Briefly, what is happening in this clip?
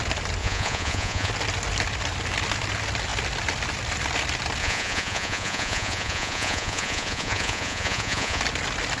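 Steady rain falling, an even hiss of drops on grass and surfaces.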